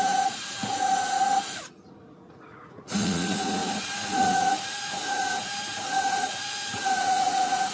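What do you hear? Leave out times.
Cordless drill boring into wood in two runs.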